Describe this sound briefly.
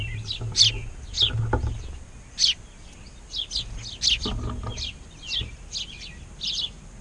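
House sparrows chirping at the feeder.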